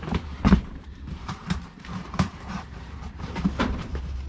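Cardboard boxes and the things in them being shifted and knocked about by hand, an irregular run of knocks, thuds and rustles, with the loudest knocks about a second in and near the end.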